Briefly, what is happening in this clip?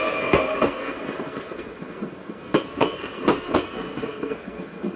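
NS VIRM double-deck electric train pulling away past the crossing.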